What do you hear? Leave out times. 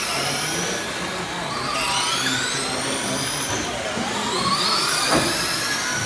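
Several electric radio-controlled race trucks running together, their motors whining in overlapping sweeps that rise in pitch each time a car accelerates.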